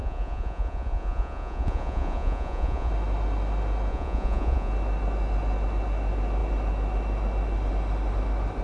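A hot air rework station blowing a steady jet of air from its nozzle, its fan motor running with a low hum, at medium air speed and 300 °C. It is heating the pads of a surface-mount capacitor until the solder melts and the part lets go. The blowing grows a little louder about one and a half seconds in.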